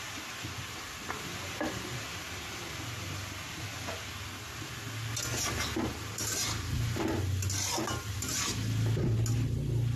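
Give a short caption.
Chopped tomatoes tipped with a soft thump from a steel bowl into a steel kadhai of mushrooms and onions frying with a light sizzle.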